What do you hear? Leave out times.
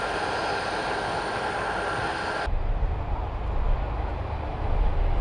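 Aircraft engine noise: a loud, steady rushing with a high whine.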